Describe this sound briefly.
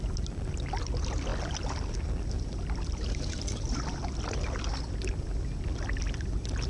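Kayak paddling in calm water among floating ice.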